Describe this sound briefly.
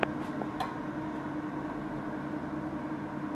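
Steady electrical hum of a Grovers argon-arc (TIG) welding machine switched on and idling.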